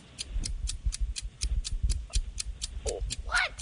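Game-show countdown timer ticking, about four even, sharp ticks a second, over a low bass rumble. A brief voice sound comes near the end.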